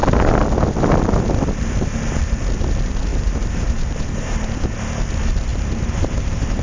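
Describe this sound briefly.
Wind buffeting the microphone on a moving pontoon boat, over the steady hum of its outboard motor running under way.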